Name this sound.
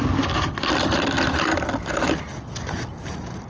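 dry grass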